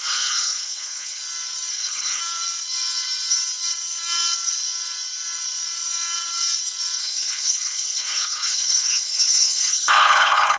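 Bandsaw running and cutting through a poplar lure blank: a steady high whine with a rasp of the blade in the wood. It gets louder and lower near the end, then stops abruptly.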